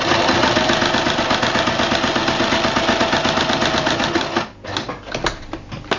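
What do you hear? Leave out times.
Electric sewing machine stitching fabric, the needle going up and down in a fast, even rhythm.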